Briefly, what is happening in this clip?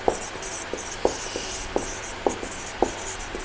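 Whiteboard marker writing on a whiteboard: quiet, irregular little taps and scratches as each stroke is drawn.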